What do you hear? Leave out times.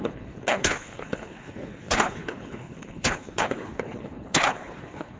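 Royal Party Battery Power Station, a 20-shot 18 mm consumer fireworks cake, firing.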